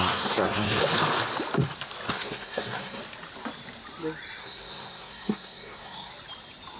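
Steady high-pitched chorus of night insects in the rainforest. A sharp knock comes a little over one and a half seconds in, and a few fainter knocks follow.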